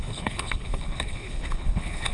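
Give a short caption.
A dog wading and splashing through shallow river water, heard from a GoPro strapped to its back, with irregular sharp clicks and knocks and a low rumble of wind and jostling on the microphone.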